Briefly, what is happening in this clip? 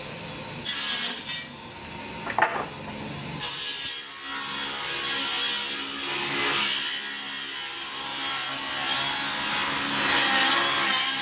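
Circular table saw ripping wooden poles in a timber mill, cut after cut. The sound drops briefly a few times between cuts.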